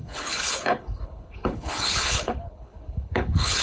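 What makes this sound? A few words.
hand plane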